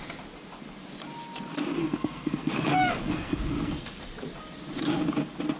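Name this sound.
fishing reel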